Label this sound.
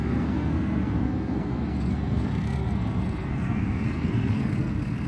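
garbage truck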